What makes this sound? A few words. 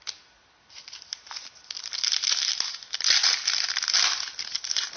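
foil wrapper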